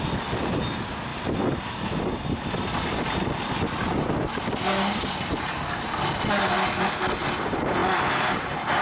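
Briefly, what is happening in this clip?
Steady, loud noise of running motors.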